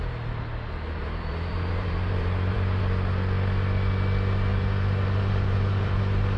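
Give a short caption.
Honda Click i scooter's single-cylinder engine running under way over a steady rush of wind and road noise.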